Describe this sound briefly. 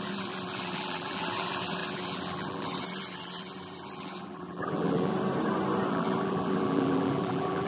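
Steel fabrication noise in a metal workshop.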